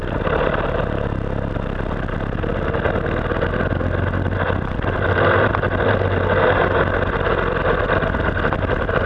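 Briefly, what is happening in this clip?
Motorcycle engine running at road speed, heard from the bike itself with road and wind noise.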